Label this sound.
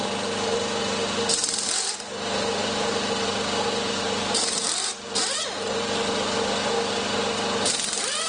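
air ratchet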